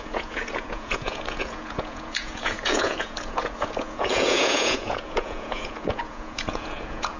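Close-miked eating of saucy, chewy spicy food: wet smacking and chewing, with a loud slurp about four seconds in as a sauce-coated strip is sucked into the mouth, and more slurping near the end.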